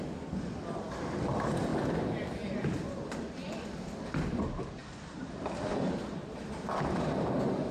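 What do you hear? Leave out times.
Bowling alley din: bowling balls thudding onto the lanes and crashing into pins, a string of sharp knocks spread through the stretch, over steady background chatter of people in a large hall.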